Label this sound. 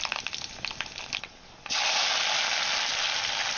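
frying food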